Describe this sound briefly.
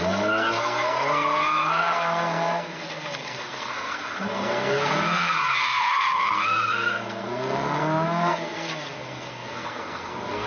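Mazda MX-5's four-cylinder engine revving hard and dropping back over and over as the car accelerates and brakes through a tight cone course, with tyres squealing in the turns.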